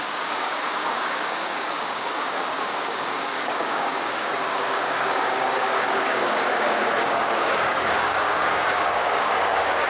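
An insect chirping high and evenly, about once a second, over a soft outdoor hiss. From about halfway through, a rushing noise swells steadily and covers the chirps.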